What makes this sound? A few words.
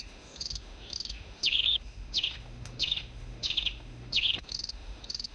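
insect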